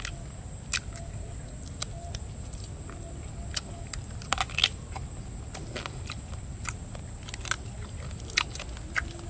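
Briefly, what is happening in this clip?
Close-up eating sounds.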